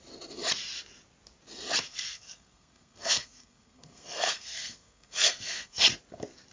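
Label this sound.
fountain pen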